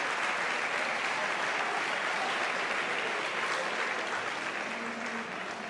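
Audience applauding, dying away over the last couple of seconds.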